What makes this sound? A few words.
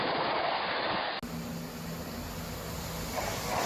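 train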